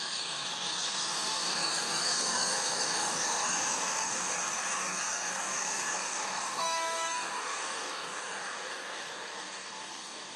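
Model Class 56 diesel train passing: the ESU sound decoder's diesel engine sound through the locomotive's speaker, mixed with the wagons' wheels running on the track, swelling and then fading. About six and a half seconds in, a short horn note sounds.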